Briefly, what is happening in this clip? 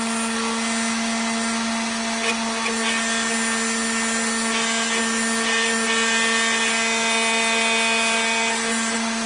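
Homemade CNC machine's spindle running steadily with a constant whine, its engraving bit carving a block of candle wax, with higher tones shifting and coming and going as the machine moves.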